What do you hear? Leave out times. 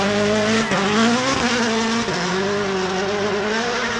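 A WRC Rally1 rally car's engine revving hard.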